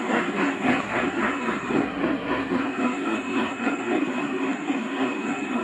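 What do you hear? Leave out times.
Steam locomotive exhaust beating hard and fast, with overlapping beats from two dissimilar engines working upgrade in a drum-like double rhythm, along with hiss of steam.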